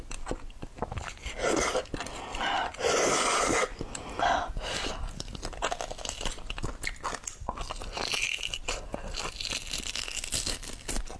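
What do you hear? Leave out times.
Close-miked eating of spicy braised beef bone marrow: the marrow is sucked out of the cut bones and chewed.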